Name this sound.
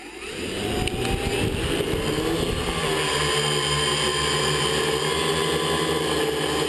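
quadcopter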